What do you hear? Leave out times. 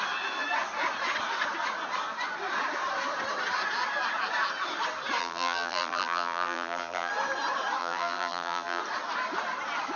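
A roomful of people laughing together, loud and unbroken, in a laughter-yoga exercise of deliberate group laughter.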